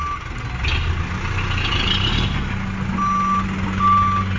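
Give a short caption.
Hino Dutro dump truck's engine running steadily as the truck tips its raised bed to dump a load of soil.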